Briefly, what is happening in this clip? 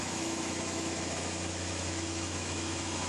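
Freshly overhauled Detroit Diesel Series 60 inline-six diesel genset engine running at a steady speed.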